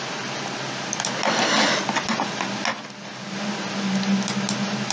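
Scattered sharp clicks of a computer mouse and keyboard, a cluster about one and a half seconds in and a few more near the end.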